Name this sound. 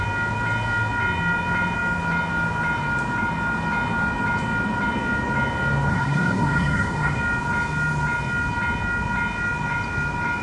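crossing bell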